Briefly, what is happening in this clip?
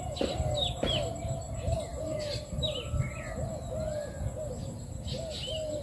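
Birds calling in the open: a quick, even run of short, low, repeated notes with scattered higher chirps above them, over a low rumble.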